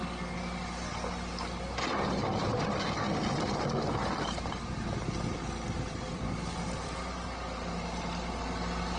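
Kobelco SK200 excavator's diesel engine running steadily. About one and a half seconds in, a loud stretch of scraping and clattering lasts a couple of seconds as the bucket digs and scrapes soil along the canal bank wall, then the engine runs on alone.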